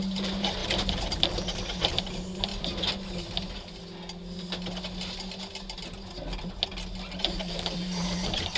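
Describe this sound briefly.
Hydraulic scrap-handling crane running, its pump and engine humming steadily from inside the cab, with many sharp metallic clicks and rattles as the grapple works a crushed car body.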